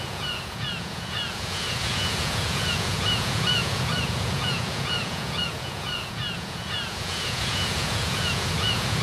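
Ocean surf with a steady wash of noise, and many birds calling over it in short chirps, a few each second.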